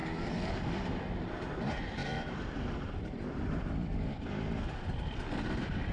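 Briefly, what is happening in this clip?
Enduro motorcycle engine running.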